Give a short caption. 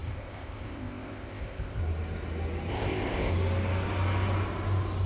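Angels Flight funicular car climbing the incline on its rails.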